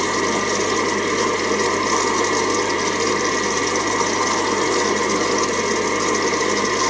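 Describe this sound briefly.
Hoover Optima OPH714D washing machine filling with water for the final rinse: water rushing in through the inlet valve, with a low steady hum.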